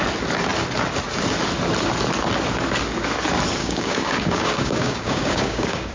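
Deck of reading cards being shuffled and handled: irregular rustling and light clicks of card against card.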